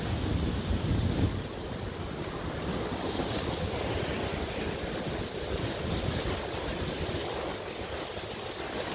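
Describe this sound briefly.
Rough sea surf crashing on rocks and washing through them in foam, a steady rush of water, with wind blowing on the microphone.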